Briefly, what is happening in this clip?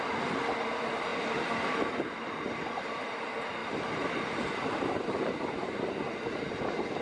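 Empty coal train rolling past steadily: a long line of empty coal wagons running over the rails behind two diesel locomotives drawing away.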